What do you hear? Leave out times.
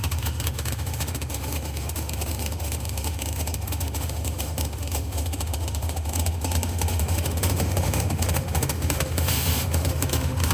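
Drag radial race car's engine idling loud and steady, a deep low rumble as the car sits and rolls slowly.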